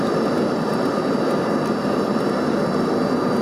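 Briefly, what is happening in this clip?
Steady cabin noise inside an Embraer ERJ-135 regional jet on approach: the rush of air and the drone of its rear-mounted Rolls-Royce AE 3007 turbofans, with a thin steady whine on top.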